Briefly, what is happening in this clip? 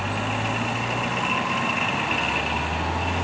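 Fire engine siren wailing.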